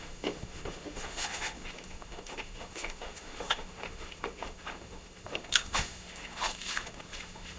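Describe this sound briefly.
Close-miked biting and chewing of pizza, with bouts of crunching crust and wet mouth clicks coming and going.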